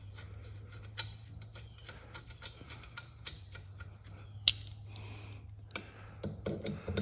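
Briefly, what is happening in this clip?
Socket ratchet wrench with a hex bit clicking as it drives the screws of a metal mounting flange.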